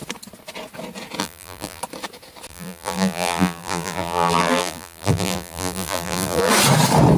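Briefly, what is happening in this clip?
Box cutter blade sawing and scraping through a hard plastic storage-bin lid: a run of short, irregular scratching strokes.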